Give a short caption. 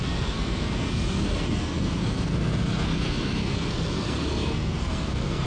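Busy street traffic: motorcycle and car engines running steadily close by in slow-moving traffic.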